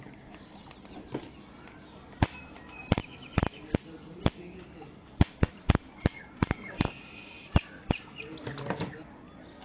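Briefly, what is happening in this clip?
Electric mosquito swatter's high-voltage mesh arcing to a screwdriver tip.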